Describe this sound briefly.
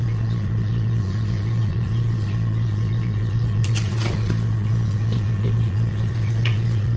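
Steady low electrical hum.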